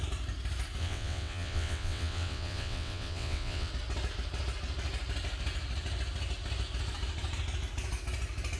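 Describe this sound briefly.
2001 Harley-Davidson Night Train's Twin Cam 88B V-twin idling steadily through aftermarket Vance & Hines exhaust, a loud, low, even rumble.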